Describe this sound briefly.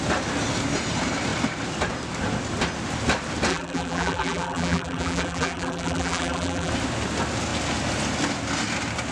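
Two big demolition excavators, 'The Genius' and a Cat 390F STC UHD, running their diesel engines under load as their hydraulic concrete shears crush a concrete bridge deck. There is a steady heavy rumble.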